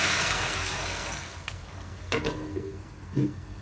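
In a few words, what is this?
wok sizzling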